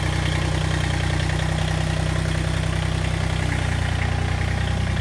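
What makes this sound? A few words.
tractor engine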